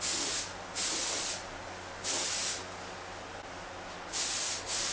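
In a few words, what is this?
spray gun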